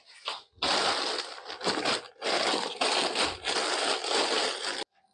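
Plastic courier mailer bags rustling and crinkling loudly as they are picked up and handled close to a clip-on microphone, in several long stretches with brief breaks, stopping suddenly near the end.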